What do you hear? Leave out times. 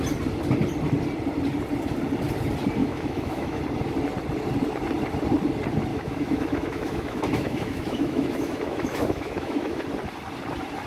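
Passenger train wheels clacking over the rail joints, with a steady rumble, heard from inside a carriage with open windows.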